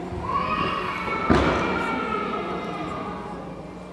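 A single thud about one and a half seconds in, echoing in a large sports hall, over a drawn-out voice.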